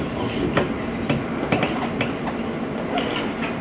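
Light, irregular clicks and taps, about eight of them spread over a few seconds, over a low steady room hum.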